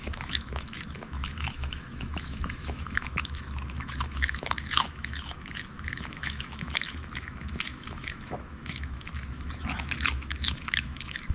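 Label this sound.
dog chewing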